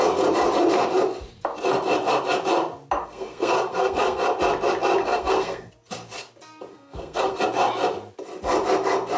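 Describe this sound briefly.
Hand rasp rasping across the wood of a glued-up corbel, working out unevenness between its sections.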